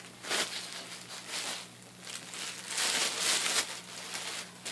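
Clear plastic packaging bag crinkling and rustling in several bursts as fleece bedding is handled and pulled out of it, loudest about three seconds in.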